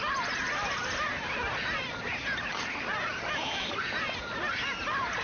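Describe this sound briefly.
A dense chorus of many animals calling at once: short rising-and-falling calls overlap without a break.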